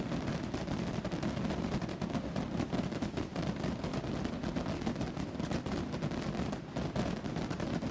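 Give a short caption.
Massed firework rockets (voladores) exploding in an unbroken barrage, countless bangs running together into one loud, continuous crackle over a deep rolling rumble.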